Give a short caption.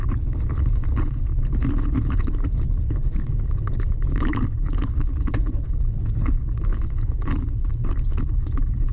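Chevy Colorado ZR2 pickup driving over a rough gravel dirt track: a loud, steady low rumble with frequent small knocks and rattles from the bumps and stones.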